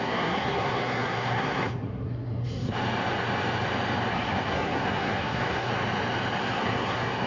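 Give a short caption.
Handheld gas torch burning with a steady loud hiss while it heats a copper cable lug for soldering.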